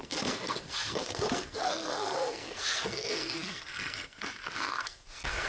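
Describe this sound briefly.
Old nylon skin being peeled by hand off the wooden frame of a skin-on-frame kayak: fabric ripping and scraping in irregular pulls.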